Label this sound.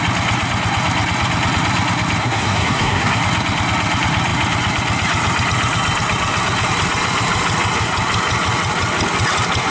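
tractor engine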